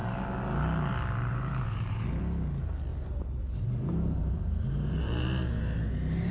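Polaris RZR side-by-side engine revving up and down again and again, its pitch climbing and dropping every second or two under hard driving on sand.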